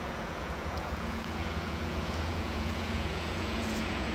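2006 Kawasaki ZX-6R 636's inline-four engine idling steadily through a Laser aftermarket exhaust, a low even drone.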